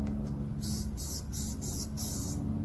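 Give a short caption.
Aerosol spray-paint can hissing in repeated bursts, short blasts and longer passes that start and stop irregularly, as paint is sprayed onto a wooden board.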